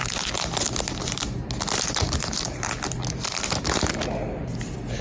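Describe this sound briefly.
Foil wrapper of a Pokémon TCG Evolving Skies booster pack crinkling and being torn open by hand.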